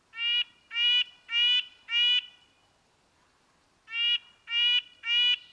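Red-breasted nuthatch giving its nasal call notes: a run of four short, evenly spaced notes at about two a second, a pause of about a second and a half, then another run of the same notes.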